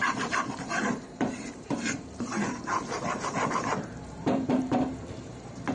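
Metal spatula stirring and scraping wheat flour that is roasting in ghee in a kadai: a string of irregular scraping strokes against the pan as the flour is kept moving until it browns.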